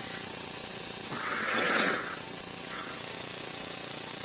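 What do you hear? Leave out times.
Motorised arthroscopic burr running with a steady high-pitched whine while it shaves bone off the acromion.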